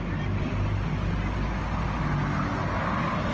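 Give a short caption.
Steady city road traffic: car engines and tyres passing, with a continuous low rumble.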